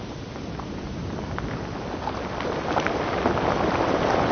ile de Ré, edge of beach, bag and surf, stones roll under water.
The sea is relatively powerful, I am in the water, the boom above the waves.